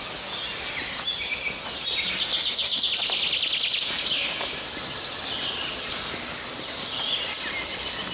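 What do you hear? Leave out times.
Several songbirds singing.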